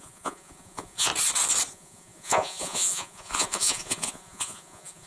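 Paper page of a picture book being turned and then smoothed flat by hand: a few dry rustles and rubs, with a sharper crisp rustle about two seconds in.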